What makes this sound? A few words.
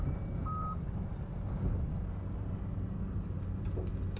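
dump truck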